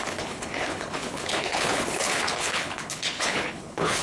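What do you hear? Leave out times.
Clear plastic bag crinkling and rustling as a car head unit is pulled out of it by hand.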